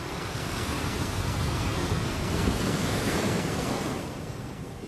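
Ocean surf, a steady rushing wash of breaking waves that thins out about four seconds in.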